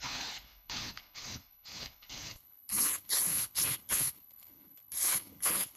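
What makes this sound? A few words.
spray paint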